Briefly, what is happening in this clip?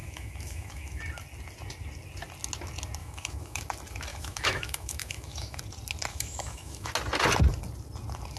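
Vervet monkeys eating bird seed from a tree-stump feeder close to the microphone: crunching and chewing, with many small clicks as they pick through the kernels.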